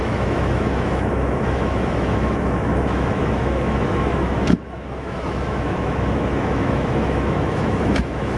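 Steady low hum and rush of a boat's engine on the water, with two sharp knocks, one about four and a half seconds in and one near the end.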